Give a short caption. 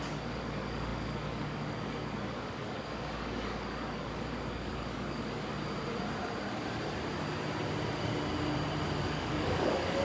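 Tokyo Metro Marunouchi Line 02 series subway train in an underground station: a low running rumble.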